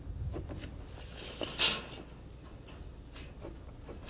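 Rafter layout being marked along a wooden wall top plate: a few faint light taps and one short scratch a little under two seconds in.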